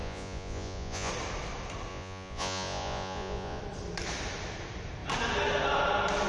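Badminton rackets striking a shuttlecock during a rally: five sharp hits about a second to a second and a half apart. Voices come in near the end.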